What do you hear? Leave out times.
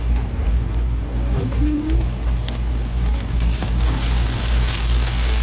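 Frying sizzle in a hot skillet as tomato wedges and sliced onion are dropped into the fat left from frying steaks.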